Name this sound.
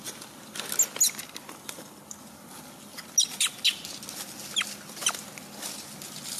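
animal chirps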